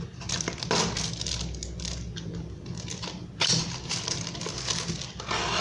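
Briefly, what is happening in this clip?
Clear plastic wrapping crinkling and tearing as a small boxed parcel is handled and slit open with a utility knife, in uneven bursts of rustling.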